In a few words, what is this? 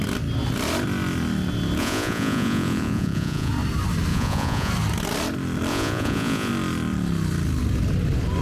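motorcycles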